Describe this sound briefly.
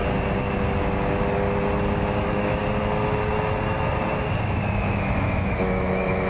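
Yamaha MT-09's inline-three engine pulling the motorcycle along at road speed, under a steady rush of wind and road noise.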